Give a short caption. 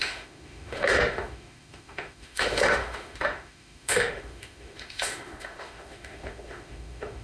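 Plastic balls clacking and rolling around the tracks of a plastic cat ball-track tower as kittens bat at them, in irregular bursts of clicks and knocks.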